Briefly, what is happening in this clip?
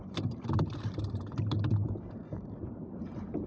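Choppy sea water lapping against a small wooden outrigger boat, with wind on the microphone.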